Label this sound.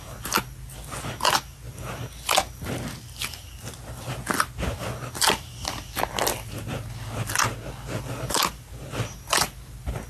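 slime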